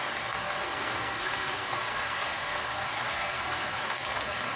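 Mixed vegetables and bottle gourd greens frying in hot oil in an iron kadai, making a steady sizzling hiss.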